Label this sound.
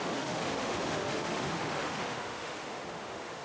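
ocean waves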